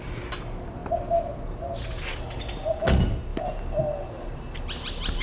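A car door of a Mini Countryman is shut with a single solid thunk a little past halfway through, over a steady outdoor background with short bird calls, some like doves cooing.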